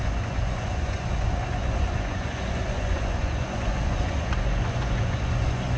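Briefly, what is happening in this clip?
Several diesel locomotives, Tasrail DQ class in multiple, hauling a container freight train, heard from a distance as a steady, unchanging low rumble.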